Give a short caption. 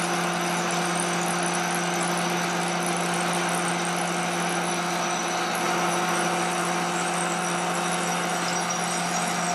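Metal lathe turning a steel workpiece under cut: a steady machine hum with a thin high-pitched whine above it, as the tool peels off curling swarf.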